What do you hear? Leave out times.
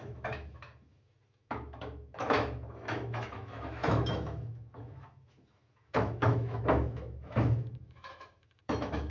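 Metal clamps being loosened and lifted off wooden cauls on a glued-up ash panel: a string of irregular metal-and-wood clunks and clatters.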